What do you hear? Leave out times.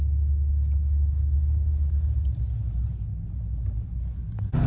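Car road noise heard from inside the cabin: a low rumble of engine and tyres that builds as the car gathers speed.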